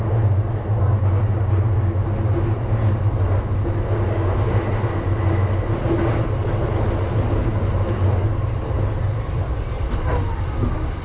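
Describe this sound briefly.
Joban Line electric commuter train running on the rails, heard from inside the front car: a steady rumble with scattered clicks from the wheels over rail joints.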